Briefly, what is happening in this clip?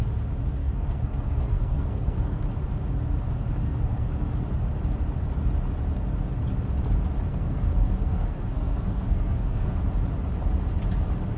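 Car interior noise while driving: a steady low rumble of the engine and tyres on a paved road, heard inside the cabin.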